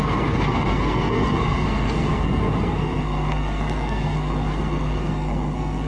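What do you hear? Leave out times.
Double-stack container freight wagons rolling past on the track.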